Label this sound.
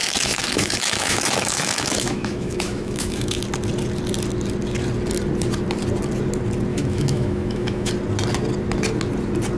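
card pack wrapper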